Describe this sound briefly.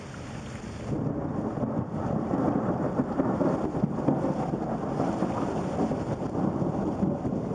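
Steady rain during a thunderstorm.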